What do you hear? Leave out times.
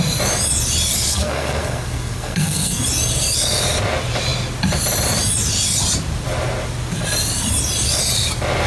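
ESEE-3 knife blade stroked back and forth across a wet Suehiro Debado finishing whetstone, polishing the blade.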